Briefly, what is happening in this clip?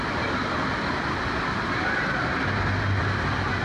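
Echoing din of an indoor water park.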